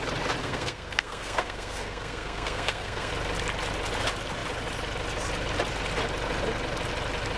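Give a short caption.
Boat engine idling steadily, with water sloshing and short splashes alongside the hull.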